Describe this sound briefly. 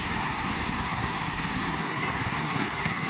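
Turbofan engines of A-10 Thunderbolt II jets: first one aircraft passing low over the runway, its whine sliding in pitch.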